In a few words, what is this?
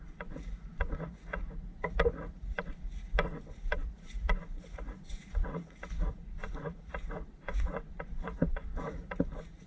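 footsteps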